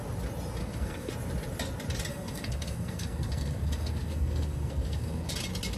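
Steady low roar of a portable propane wok burner running at full flame, with a few sharp metallic clicks of utensils and pans about one and a half seconds in and again near the end.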